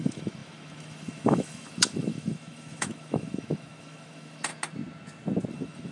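Boat's inboard engine running steadily at low speed, a low hum, with wind buffeting the microphone in uneven gusts and a few sharp clicks.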